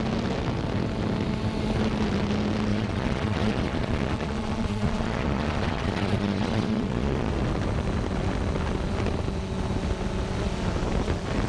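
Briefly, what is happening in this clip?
Xiro Xplorer G quadcopter's electric motors and propellers buzzing steadily in flight, heard from the camera it carries, over a constant rush of air.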